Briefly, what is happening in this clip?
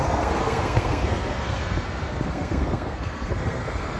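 Steady low vehicle rumble.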